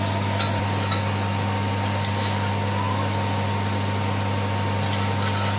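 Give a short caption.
A metal spatula scraping and tapping on a flat chapati pan as dry-roasted dried fish is stirred and lifted off.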